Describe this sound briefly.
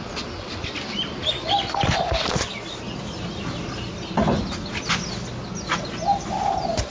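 Birds calling, including the soft cooing of zebra doves, with a few high chirps. Several sharp knocks cut through.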